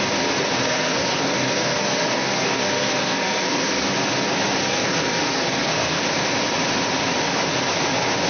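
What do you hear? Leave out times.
Steady rushing noise inside a moving Link light rail car (Kinkisharyo low-floor vehicle) running between stations, with a faint steady whine.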